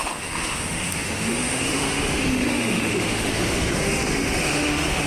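Steady splashing and sloshing of water in an earthen fish pond, stirred by workers wading with a harvest net and by pangasius catfish in the water.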